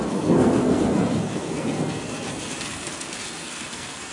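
A rolling rumble of thunder, loudest in the first two seconds and dying away by about three seconds in, over a steady hiss of rain.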